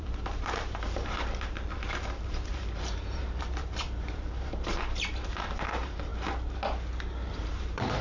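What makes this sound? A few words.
packing tape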